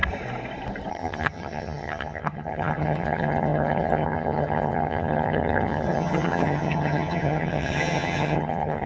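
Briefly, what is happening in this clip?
Scuba diver breathing through a regulator, heard underwater.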